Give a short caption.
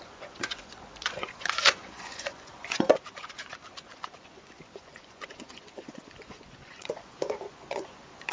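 Weimaraner eating raw chicken backs from a bowl: irregular bone crunches and wet chewing.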